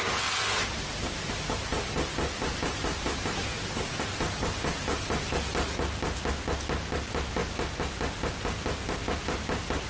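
Faber-Castell Polychromos coloured pencil making quick, light fur strokes on hot-press watercolour paper, a rhythmic scratch about three or four times a second. It starts after a brief rustle about a second in.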